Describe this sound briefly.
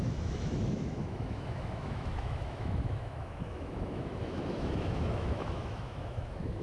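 Small surf breaking and washing up a sandy beach, swelling and fading with each wave, under heavy wind buffeting on the microphone.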